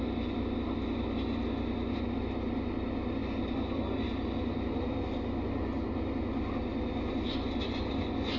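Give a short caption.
Interior noise of a NefAZ 5299 city bus on the move: its Cummins ISBe diesel engine running steadily under road and tyre noise, with a few short clicks of cabin rattle.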